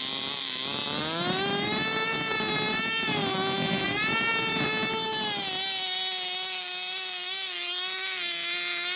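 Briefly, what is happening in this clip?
COX Tee Dee .010 two-stroke glow engine running at high speed with a high-pitched whine, its pitch rising and falling several times.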